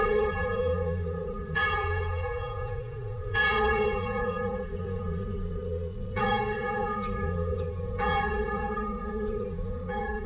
hupperdange, church, bells
A second recording of the church bells. This time the full set calling for mass.
Hupperdange, Kirche, Glocken
Eine zweite Aufnahme der Kirchenglocken. Dieses Mal alle Glocken, die zur Messe rufen.
Hupperdange, église, cloches
Un deuxième enregistrement des cloches de l’église. Cette fois le carillon complet qui invite pour la messe
Project - Klangraum Our - topographic field recordings, sound objects and social ambiences
Hupperdange, Luxembourg